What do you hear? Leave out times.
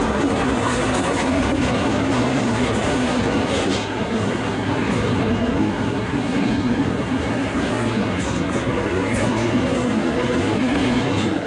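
Diesel freight locomotive's air horn sounding three blasts, a short one between two long ones, as a grade-crossing warning.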